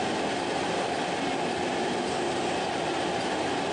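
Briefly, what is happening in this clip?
Diesel power pack of a self-propelled modular transporter running steadily while the multi-axle heavy-haul trailer creeps along under load, a continuous even drone with no change in pitch.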